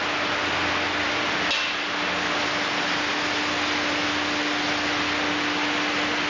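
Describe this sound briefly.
Steady factory-floor machinery noise: a loud, even rushing hiss with a low steady hum, with a few faint clicks.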